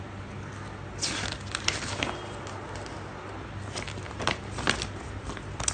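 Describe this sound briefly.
Paper instruction booklet being handled, its pages rustling and crinkling in several short bursts with small taps and clicks.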